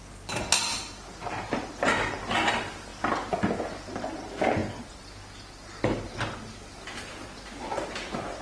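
Tableware clattering: irregular clinks and knocks as salt and pepper shakers, their wire stand and cutlery are handled and set down, the loudest about half a second in.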